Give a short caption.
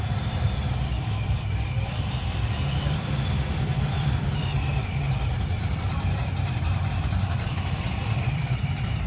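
First-generation Pontiac Firebird's engine running at a steady low idle as the car creeps along, a deep even rumble.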